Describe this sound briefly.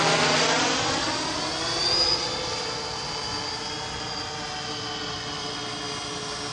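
3DR X8 octocopter's eight motors and coaxial counter-rotating propellers running in flight, a steady multi-tone whine.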